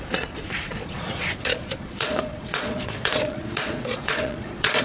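A hand hammer forges a red-hot bearing-steel knife blank on a steel anvil. After about a second and a half it strikes seven blows, about two a second, and each blow rings briefly with a metallic tone.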